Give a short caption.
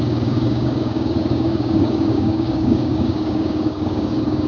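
A motor vehicle travelling steadily along a road, heard from on board: a low, even hum with a constant tone.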